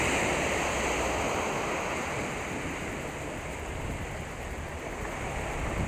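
Small waves breaking and washing up on a sandy beach, with wind buffeting the microphone.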